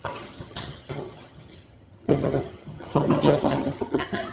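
Tissue paper rustling and a cardboard gift box being handled as a wrapped item is lifted out: a few soft knocks at first, then a burst of crinkly rustling about two seconds in.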